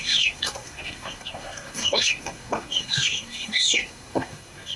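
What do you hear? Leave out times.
Chicks peeping in runs of short, high notes.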